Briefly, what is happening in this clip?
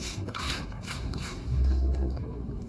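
A dog chewing a treat taken from the hand.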